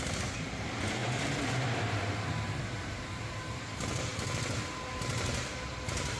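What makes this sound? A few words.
pulling tower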